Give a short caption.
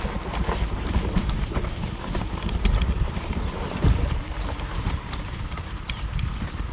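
Wind buffeting the microphone of a moving e-bike, over the rumble of its 4-inch-wide fat tyres rolling on a grassy trail, with scattered small clicks and rattles.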